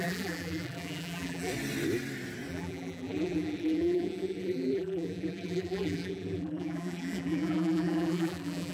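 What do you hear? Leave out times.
Several two-stroke Simson moped engines on race motocross bikes revving hard and overlapping, their pitches rising and falling continually as the riders accelerate over the jumps and back off.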